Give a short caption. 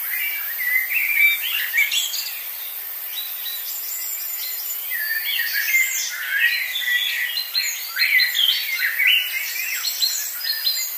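Many small birds chirping and twittering continuously, a busy chorus of short, quick calls, over a faint steady high hiss.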